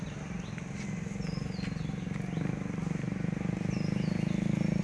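Motorbike engine running with a low, rough drone that grows louder toward the end as it comes closer, then cuts off suddenly.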